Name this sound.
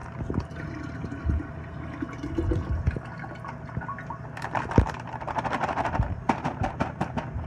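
pouring water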